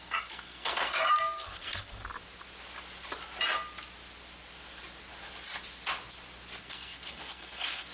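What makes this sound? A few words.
metal clink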